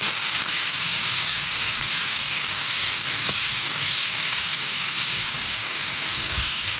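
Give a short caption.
Small squid rings frying in oil in a pan.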